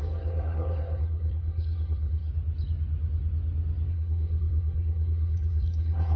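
Air horn of an approaching train, a chord of several notes. A long blast ends about a second in and another begins near the end, over a low rumble that slowly grows louder.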